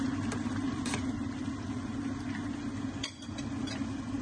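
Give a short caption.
A pot of chopped red chillies, red pepper and onion simmering in water, with many small pops and clicks over a steady low hum, and a metal spoon stirring in the pot.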